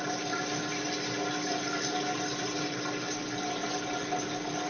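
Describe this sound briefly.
Maytag Neptune washer running in its service test cycle.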